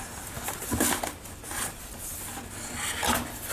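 Cardboard camera box being handled and its lid flap opened: soft rubbing and rustling of cardboard, with one sharp knock a little over two and a half seconds in.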